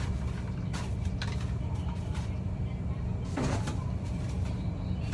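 Broom sweeping a floor in short scratchy strokes, with one sharp knock about three and a half seconds in, over a steady low hum.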